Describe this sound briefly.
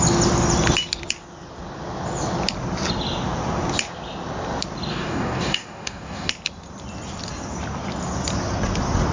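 Scattered sharp knocks and clicks of wooden branch pieces and a saw blade handled on a wooden plank workbench while a homemade buck saw frame is fitted together, over repeated chirps in the background.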